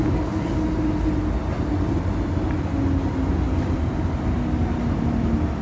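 MTR M-Train electric multiple unit heard from inside the car: a steady rumble of wheels and running gear with a motor whine that falls in pitch in steps as the train slows alongside a station platform.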